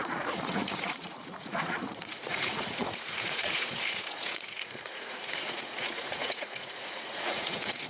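Mountain bike riding fast downhill on a forest dirt trail: tyres rolling and crunching over soil, stones and dry leaves, with frequent rattles and knocks from the bike as it hits bumps, and wind on the microphone.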